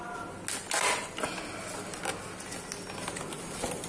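Earphone box being opened by hand: the cardboard sleeve and clear plastic inner tray give two sharp clicks about half a second in, the loudest sounds, then lighter taps and crackles as the tray slides out.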